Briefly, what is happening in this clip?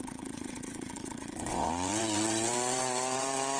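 Engine of a two-man earth auger (post hole digger) switching between idle and full throttle while drilling a hole in soil.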